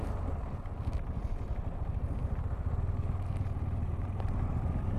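Motorcycle engine running steadily at low speed, a constant low hum under road and wind noise.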